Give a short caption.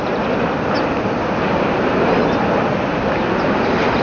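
Steady rushing of wind, with a small songbird singing several rapid, high trills in the background.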